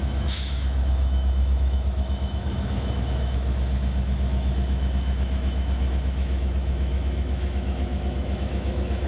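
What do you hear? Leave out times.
A string of Norfolk Southern GE and EMD six-axle diesel-electric freight locomotives passing close by: a loud, steady, deep engine drone with the rumble of wheels on rail.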